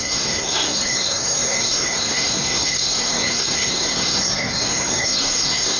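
Insects chirping in a natural chorus: a short chirp repeating evenly about three times a second over a steady high-pitched drone and faint hiss.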